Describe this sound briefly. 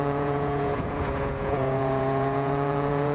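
Kawasaki Z900's inline-four engine through a Zard full exhaust system, ridden under way. The engine pitch climbs slowly under throttle and drops sharply several times at gear changes.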